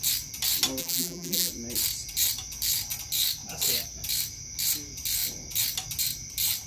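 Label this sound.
ratchet wrench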